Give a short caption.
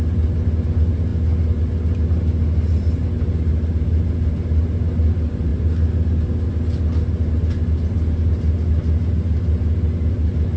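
Steady low rumble inside a Class 170 Turbostar diesel multiple unit on the move, from its underfloor diesel engines and wheels on the rails, with a constant engine drone.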